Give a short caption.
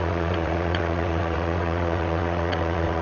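Steady low machine hum with several unchanging low tones, and a few faint short high-pitched ticks here and there.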